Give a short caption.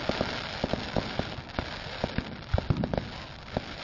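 Fireworks going off.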